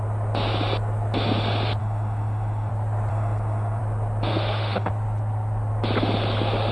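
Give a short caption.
Steady drone of a light aircraft's engine and propeller, heard through the cockpit intercom. About five short bursts of hiss cut in and out sharply, as the intercom or radio opens and closes.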